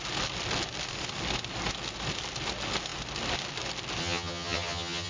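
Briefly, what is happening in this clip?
Heavy cloudburst rain pelting the car's roof and windshield, a dense, unbroken patter heard from inside the car.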